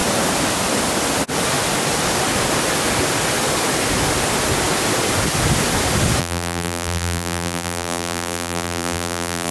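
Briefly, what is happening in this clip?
Kotte Falls, a narrow forest waterfall, pouring steadily onto rocks into its plunge pool: a dense, continuous rush of falling water.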